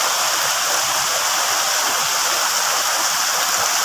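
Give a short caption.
Heavy rain falling steadily on the leaves of a large tree and banana plants: a dense, even hiss with no breaks.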